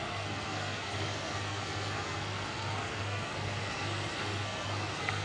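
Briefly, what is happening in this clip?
Diesel engine of the Bac 18 river car ferry running under way, a steady low throb with a regular pulse that slowly grows louder as the ferry comes nearer.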